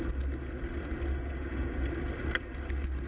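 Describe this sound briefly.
Steady wind rumble on a bicycle-mounted camera's microphone over road and traffic noise while riding, with a car following close behind.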